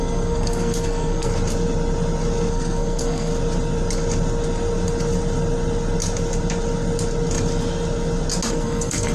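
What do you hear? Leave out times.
Steady drone and hum of an M7 commuter railcar heard inside its restroom.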